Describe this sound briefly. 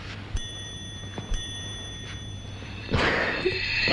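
A click.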